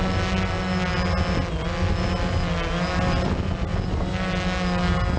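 DJI quadcopter's motors and propellers whining up close, from the camera on the drone itself. The pitch rises and falls repeatedly as the drone hovers and descends toward the pilot's hand.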